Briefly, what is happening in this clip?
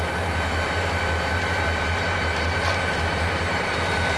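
Denver & Rio Grande Western diesel freight locomotives and cars passing close by.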